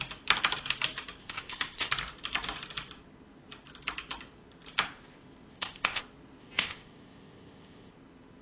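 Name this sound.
keyboard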